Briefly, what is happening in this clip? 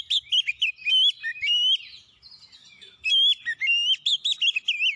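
Oriental magpie-robin (kacer) singing.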